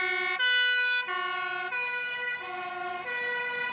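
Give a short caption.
Iveco fire engine's diesel running as it pulls out of the station bay.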